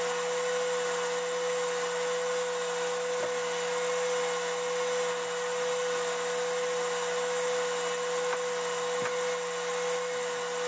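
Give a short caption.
Electric heat gun running steadily, its fan blowing hot air with a constant hum and one strong steady tone. A few faint knocks from handling the phone lie under it.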